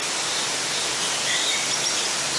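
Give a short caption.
Steady rushing background noise, like falling water, with birds chirping in short high calls scattered throughout.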